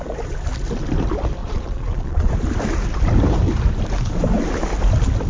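Reeds and tall sedges rustling and scraping along an inflatable kayak as it is paddled through them: a dense crackle that grows louder toward the middle, over a low rumble of wind on the microphone.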